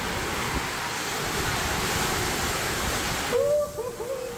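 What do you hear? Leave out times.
Water rushing through an enclosed water-slide tube as a rider slides down, a steady rush of water and sliding noise.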